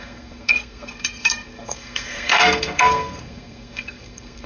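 Light clinks of kitchenware as bacon is moved from a metal sheet pan onto a glass plate: a few small ringing ticks, then one sharper ringing clink about two and a half seconds in and a smaller one just after, over a faint steady low hum.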